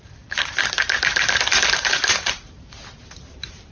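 A burst of rapid clicking and rattling, about two seconds long, from a small penlight being fiddled with while it won't turn on.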